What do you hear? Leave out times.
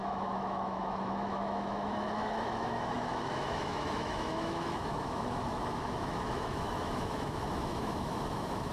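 Porsche 996 GT2's twin-turbo flat-six at full racing pace.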